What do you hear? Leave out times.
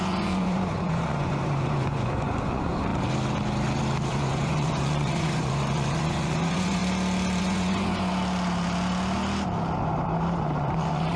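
Pure stock dirt-track race car's engine heard from inside the cockpit, running loud.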